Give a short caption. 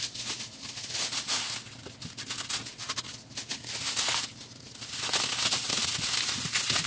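Thin clear plastic bag crinkling and rustling as gloved hands handle it and fit it over a lidded glass jar.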